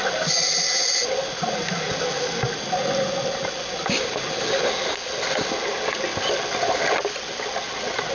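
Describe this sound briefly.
Underwater bubbling and gurgling from scuba divers' exhaled air.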